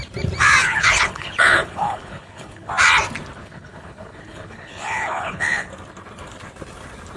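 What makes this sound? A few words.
crow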